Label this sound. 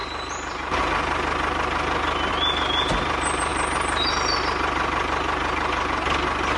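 tractor engine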